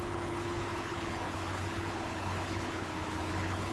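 Heavy diesel engine of a truck or earthmoving machine running steadily, a constant low hum with no revving.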